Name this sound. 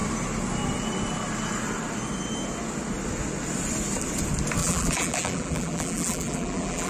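background noise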